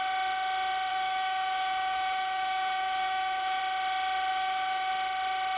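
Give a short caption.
Surface grinder running with a steady high whine while its wheel grinds the diameter of a steel edge finder turned in a Harig Grind-all spin fixture.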